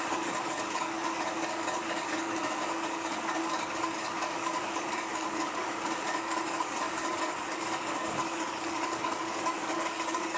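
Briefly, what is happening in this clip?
MTZ-82.1 tractor's four-cylinder diesel running steadily while its hinged rotary cutter spins against the road, breaking up ice: a continuous, even mechanical noise.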